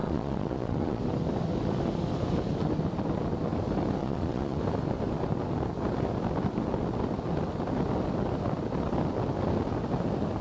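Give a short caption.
Steady wind rush over the mounted camera's microphone on a BMW K1300S motorcycle riding at about 40 to 70 mph, with no sudden changes.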